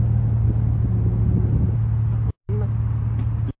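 Car engine idling with a steady low hum, cut off briefly twice near the end.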